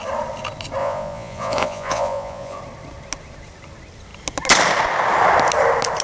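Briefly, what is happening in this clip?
Rabbit hounds baying as they run a rabbit.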